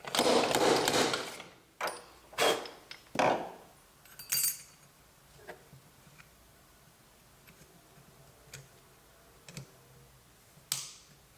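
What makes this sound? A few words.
tapping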